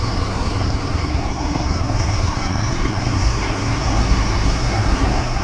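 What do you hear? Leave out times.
Honda Dominator 250 cc dual-sport motorcycle engine running while ridden.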